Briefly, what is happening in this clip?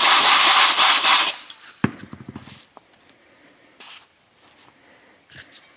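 Handling noise from a bearing being worked in a leather work glove while thin shim stock is fitted around it. There are two spells of rapid rasping rubbing.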